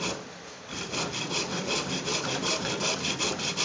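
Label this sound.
hand saw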